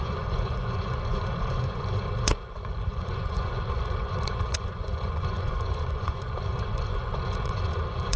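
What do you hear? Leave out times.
Wind buffeting a handlebar-mounted GoPro's microphone on a moving road bike, a loud, unsteady low rumble mixed with tyre noise on asphalt. A few sharp clicks stand out.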